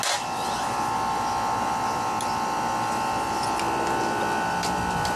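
A single sharp metal click as a small-engine carburetor's float bowl is worked loose by hand, followed by a few faint ticks of the parts being handled over a steady high background hum.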